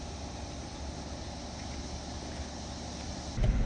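Steady buzzing chorus of periodical (17-year) cicadas. About three and a half seconds in it cuts abruptly to the low rumble of a car driving, heard from inside the car.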